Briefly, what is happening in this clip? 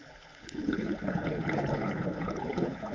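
Scuba regulator exhaling underwater.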